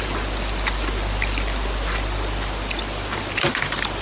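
A man eating instant noodles with a metal fork: quiet chewing and small clicks of the fork, with a quick cluster of clicks about three and a half seconds in, over a steady low hum.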